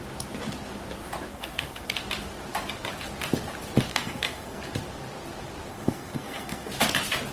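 Small dogs' claws clicking and tapping irregularly on a hard floor as they walk and play, with a quick flurry of clicks about six and a half seconds in.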